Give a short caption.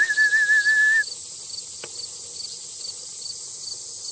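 Sheepdog handler's shepherd's whistle giving commands: a long held note, a quick run of about eight short pips, another long held note.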